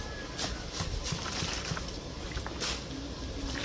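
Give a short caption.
Hands mixing and kneading grated-carrot dumpling dough in a plastic basin, with scattered soft knocks and slaps throughout.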